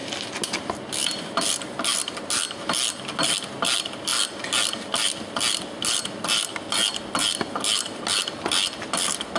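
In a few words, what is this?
ratchet wrench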